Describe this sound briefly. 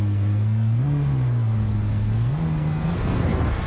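Watercraft engine revving.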